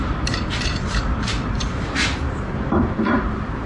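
Light clicks and rattles of a rod holder's hardware being handled and fitted onto a rod rack, several a second, followed by two louder, duller knocks about three seconds in.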